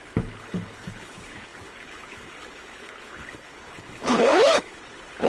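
A bag's zipper pulled closed in two quick strokes near the end, the radio just packed inside. Before that come a few soft knocks of gear being handled, over the faint flow of a river.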